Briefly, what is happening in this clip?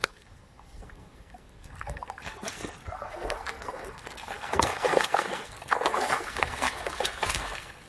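A large hooked fish thrashing and splashing at the water's surface, with irregular sloshing as a man wades through shallow water to land it.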